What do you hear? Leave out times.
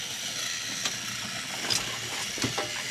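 Battery-powered toy train's small electric motor and gears whirring steadily.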